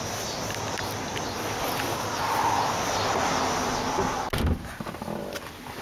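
Scattered light clicks and handling noise from the rear-seat interior trim of a pickup's crew cab, with one loud sharp thump about four and a half seconds in.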